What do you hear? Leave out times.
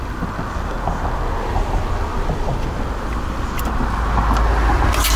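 Road traffic, trucks among it, passing on the bridge close behind: vehicles going by one after another, each swelling and fading.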